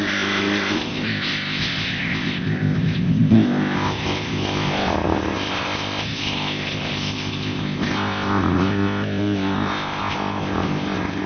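2021 Kawasaki KX450 motocross bike's single-cylinder four-stroke engine being ridden hard on track, revving up and down as the throttle opens and closes, its pitch rising and falling several times.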